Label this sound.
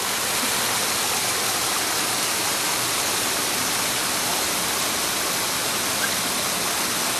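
stream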